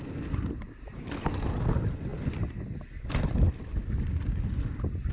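Wind buffeting the microphone while a Ragley Blue Pig hardtail mountain bike is ridden over rough dirt trail, with a low rumble and scattered knocks and rattles from the bike, the loudest about three and a half seconds in.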